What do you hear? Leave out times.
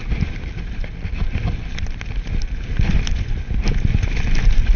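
Mountain bike riding fast down a gravel forest trail: steady crackle of tyres rolling over wet grit, with frequent clicks and rattles from the bike over bumps and low wind rumble on the camera's microphone.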